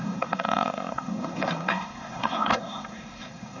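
Several sharp knocks and clacks, the loudest about two-thirds of the way in, with faint voices in between.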